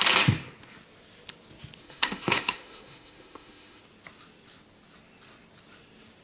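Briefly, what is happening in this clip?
Hands working on a vape box mod and its cotton wick.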